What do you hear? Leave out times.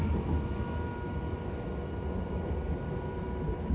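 Berlin U-Bahn F79.2 train heard from inside the carriage.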